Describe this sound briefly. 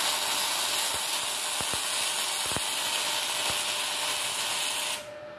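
Gasless flux-core MIG welding arc crackling and hissing steadily with the welder at its maximum current.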